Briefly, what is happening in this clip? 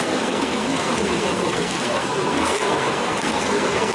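Steady rush of running water under faint background voices.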